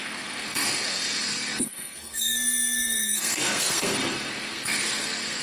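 Plastic tube sealing machine running a seal cycle. It makes sharp mechanical clacks, then a steady high whine lasting about a second while the tube end is welded, then further clacks as the jaws release. A faint steady hum runs underneath.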